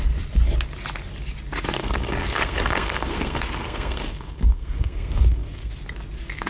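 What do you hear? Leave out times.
Hands crushing and crumbling soft black reformed gym chalk blocks into powder: irregular crunches and crackles with the gritty rustle of chalk dust between the fingers.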